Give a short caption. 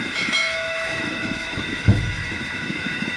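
Hand pump on a newly bored tube well being worked by its handle, with a few heavy knocks from the pump strokes and water pouring from the spout.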